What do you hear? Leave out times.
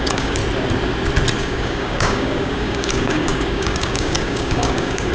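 Computer keyboard typing: faint, irregular keystrokes.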